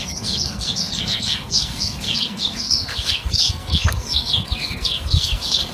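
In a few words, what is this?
bird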